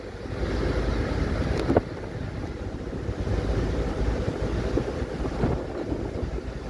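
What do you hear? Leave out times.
Ferry under way on the river: a steady rush of water and engine noise, with wind gusting on the microphone and a few sharp knocks.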